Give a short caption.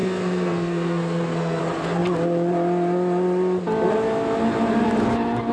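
Honda Integra Type R DC5's 2.0-litre four-cylinder engine heard from inside the cabin, driven hard on track. The engine note climbs with the revs and drops back several times as the driver changes gear and brakes for corners.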